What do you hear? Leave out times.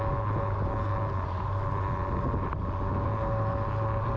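Onewheel XR electric hub motor whining as it is ridden, its tones drifting slightly up and down in pitch, over a steady rumble and wind noise on the microphone.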